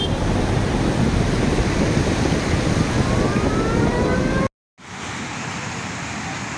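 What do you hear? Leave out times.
Muddy floodwater rushing in a swollen river: a loud, steady rush with a deep rumble.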